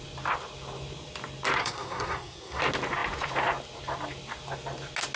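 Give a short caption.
Thin clear plastic face-shield sheet rustling and clicking as it is handled and pressed onto the pegs of a plastic 3D-printed headband.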